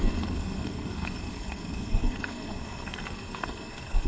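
Underwater reef ambience heard through a camera housing: a steady hiss scattered with faint crackling clicks, and dull low thumps in pairs about every two seconds.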